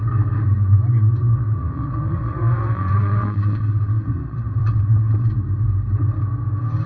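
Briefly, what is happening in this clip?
Subaru WRX STI rally car's turbocharged flat-four engine pulling hard up the hill, its revs climbing and falling again and again as it shifts up through the gears, over a steady drone.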